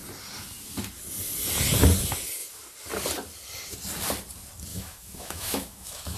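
Clothes being pushed by hand into a front-loading washing machine drum: fabric rubbing and rustling against the drum and door seal, with a louder dull thump about one and a half seconds in.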